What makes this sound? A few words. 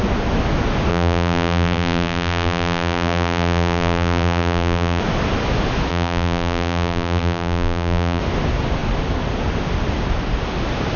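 wind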